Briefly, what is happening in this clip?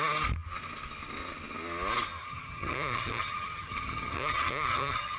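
Motocross bike's engine revving up and down over and over as the throttle is worked and gears are changed through corners and over jumps, heard from a camera mounted on the bike.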